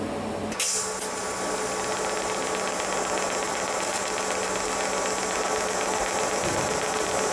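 TIG welding arc struck with a sudden start about half a second in, then a steady hissing buzz as a cast iron filler rod is run into a cracked cast iron bracket on DC electrode negative. A low steady machine hum comes before the arc.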